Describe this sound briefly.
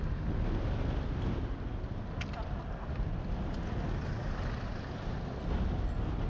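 Wind rushing on the microphone and city traffic noise heard from a moving bicycle.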